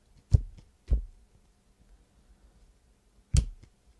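Trading card packs and cards being handled and knocked against the table: three dull thumps, two close together early and one near the end.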